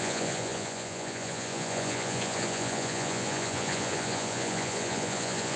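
Shallow, fast-flowing stream rushing steadily over rocks.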